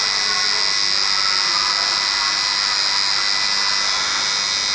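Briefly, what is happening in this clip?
Coil tattoo machine buzzing steadily as the needle works into the skin.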